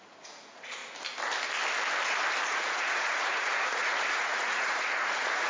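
Audience applauding: a few scattered claps at first, then full applause sets in about a second in and holds steady.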